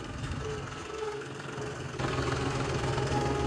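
John Deere tractor's diesel engine running, heard from the driver's seat, growing louder a little over one and a half seconds in.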